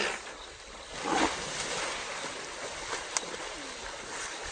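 Water splashing and churning as a lion and a waterbuck struggle in a river. There are two louder bursts, one at the start and one about a second in, over a steady wash of moving water.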